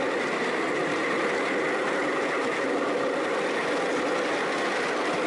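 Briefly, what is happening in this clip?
Ride-on miniature railway train running steadily along the track, heard from one of its riding cars: the continuous rolling noise of small wheels on narrow-gauge rails mixed with the hum of the little locomotive's motor.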